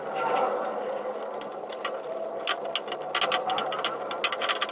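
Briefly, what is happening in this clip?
Chicken pieces frying on a flat tawa, with a steel spoon scraping and clicking against the pan as the pieces are turned and lifted off.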